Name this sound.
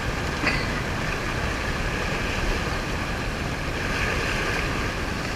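water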